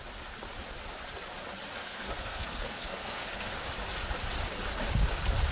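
Steady rushing outdoor noise, like surf or wind, fading in and slowly growing louder, with a few low rumbles near the end.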